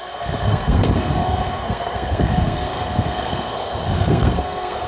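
Wind gusting across the microphone, over the faint steady hum of a small 12-volt rubber-impeller transfer pump circulating water. A single sharp click about a second in.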